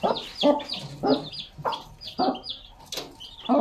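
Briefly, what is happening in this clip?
A brown mother hen clucking over and over to her chicks, in quick runs of short clucks, while the chicks keep up a high, continuous peeping.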